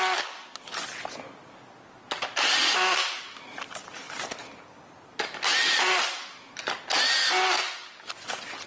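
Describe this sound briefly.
Cordless drill running cylinder head bolts down snug one after another. There is a short whir for each bolt, about sixteen in all, with brief pauses between them.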